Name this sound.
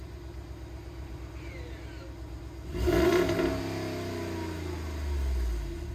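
car engine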